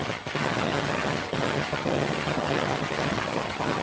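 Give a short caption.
A Standard Fireworks 3000-shot firecracker string (wala) going off in one unbroken, rapid rattle of small bangs. It starts all at once and keeps up without pause.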